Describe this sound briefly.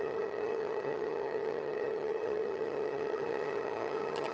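Jet airliner's turbofan engines running at taxi power, a steady whine with a strong single tone over a broad rush.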